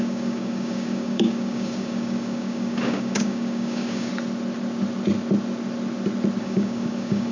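Stylus taps and knocks on a tablet's glass screen: about a dozen scattered clicks, the loudest about a second in and a closer run of them near the end, over a steady low hum.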